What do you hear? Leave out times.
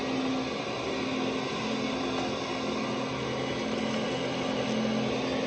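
A steady low electric hum from a running motor, swelling and easing slightly.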